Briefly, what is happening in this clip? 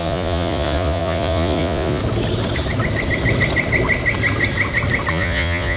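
Water trickling steadily from a small paludarium waterfall.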